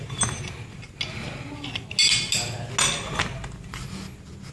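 Metal airgun receiver parts clicking and clinking against each other as a metal trigger cover plate is handled and fitted onto the receiver: several sharp clicks, the loudest about two seconds in and another at three seconds.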